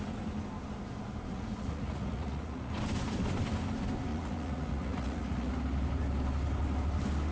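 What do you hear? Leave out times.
Inside the cabin of a Scania N94UB Omnicity bus on the move: the diesel engine and ZF Ecomat automatic gearbox run with a steady low drone over road noise.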